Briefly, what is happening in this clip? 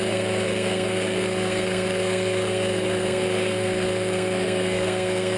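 Powered parachute's engine and propeller running steadily in cruise flight: a constant, even drone that holds one pitch throughout.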